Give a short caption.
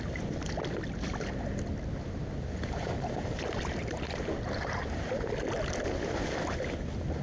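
Shallow river water sloshing and splashing irregularly close by, with wind rumbling on the microphone, while a hooked steelhead is played in at the water's edge.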